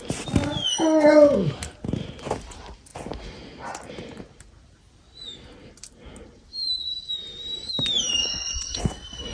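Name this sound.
animal call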